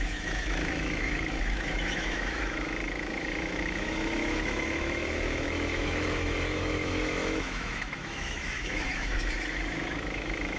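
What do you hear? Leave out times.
Hire go-kart engine heard from on board the kart, revving up in four long rising pulls on the straights and dropping off sharply for each corner. A high tyre squeal runs alongside and grows stronger through the turns.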